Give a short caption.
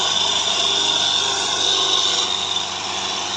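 Diesel tractor engines working hard under heavy load: a Massey Ferguson 385 pulling a Belarus tractor and its fully loaded sugarcane trolley.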